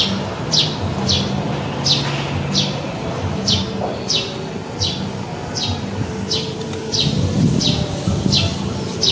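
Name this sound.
bird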